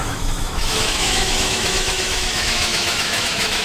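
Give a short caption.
Circular sawmill running.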